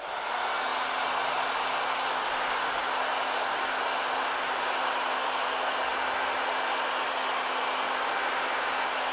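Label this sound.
hot-air dryer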